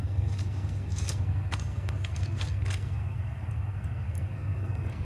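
A steady low rumble with a few light clicks scattered through it.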